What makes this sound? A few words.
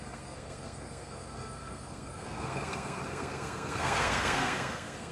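truck engine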